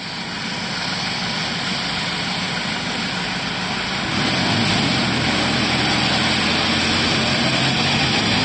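Tractor engine running as it drives across the yard with a sweeper brush attachment, over a steady hiss. The engine hum grows louder about four seconds in.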